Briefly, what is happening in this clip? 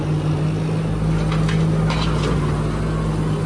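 Two 55 hp diesel tractor engines running hard under heavy load in a tug-of-war pull, a steady low drone with one steady tone.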